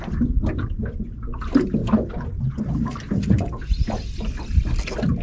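Sea water slapping and sloshing against the hull of a small drifting boat. About three seconds in, a spinning rod is struck into a bite and the reel is wound, with a brief hiss.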